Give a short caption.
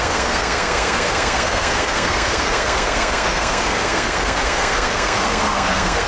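Flowing stream water, a steady even rush.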